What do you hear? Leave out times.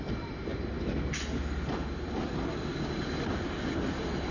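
Passenger train at a station platform: a steady rumble with a thin high whine and scattered clicks.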